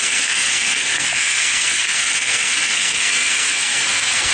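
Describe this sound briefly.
Tiered fountain's water pouring and splashing into its basin, a steady loud hiss.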